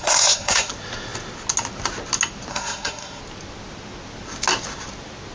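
Typing on a computer keyboard: a quick run of loud keystrokes in the first second, lighter key taps over the next couple of seconds, then a single sharp click near the end.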